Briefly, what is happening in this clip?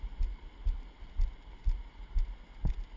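Footsteps thudding through a body-worn camera as the wearer walks along the wet sand.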